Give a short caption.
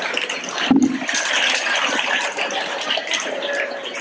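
Audience applauding: dense, steady clapping between dances.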